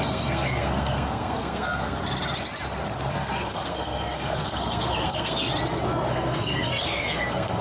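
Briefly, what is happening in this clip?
Eurasian coot chicks a day old peeping from the nest: many short, thin, high calls that bend up and down in quick succession, over a steady low rumble.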